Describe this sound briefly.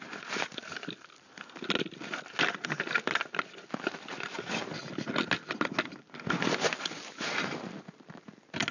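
A Lionel toy train running on its track, with a phone riding on it. It makes dense, irregular clicking and rattling over a faint steady whine.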